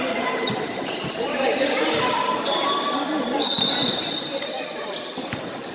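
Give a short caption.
A basketball bouncing on an indoor court during play, echoing in a large metal-walled hall, with players and spectators calling out.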